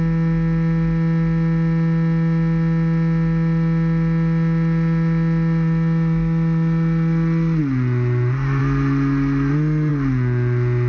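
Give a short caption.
A radio-controlled model plane's motor and propeller run at a steady pitch, heard from a camera on the airframe.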